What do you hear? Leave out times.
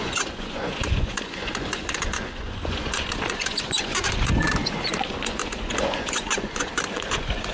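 Cannondale Scalpel mountain bike rattling and clicking over a rough trail, with the squeaks that the rider says come from a bike needing sorting.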